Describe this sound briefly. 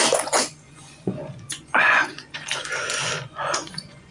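Tutut (small freshwater snails in spicy sauce) being sucked out of their shells and chewed.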